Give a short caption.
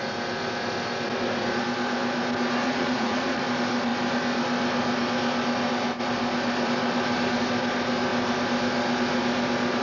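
Ford Cosworth 1.5-litre twin-turbo V6 Formula One engine running on the test bed at steady revs. It fires evenly now that its computer sends a steady fuel-injector pulse.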